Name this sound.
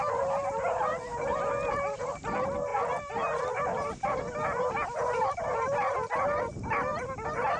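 beagle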